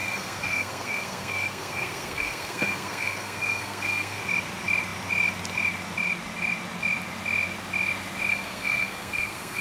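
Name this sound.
cricket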